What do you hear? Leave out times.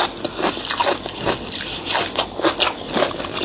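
Close-miked crunching and chewing of crisp fried pakoras.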